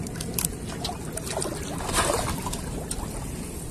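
Shallow pond water lapping and lightly splashing around a wader, with a scattering of small clicks and ticks and a brief hiss of water about halfway through.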